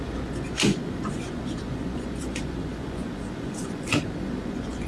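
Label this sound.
trading cards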